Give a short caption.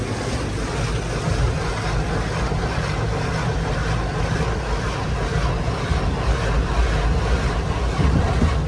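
Automatic drive-through car wash heard from inside the car's cabin: cloth wash brushes and water spray beating against the windshield and body, a steady loud wash of noise with a deep rumble underneath.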